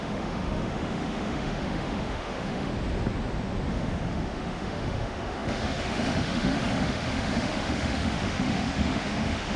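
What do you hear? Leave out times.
Steady rushing roar of Vernal Fall's falling water and spray, mixed with wind buffeting the microphone.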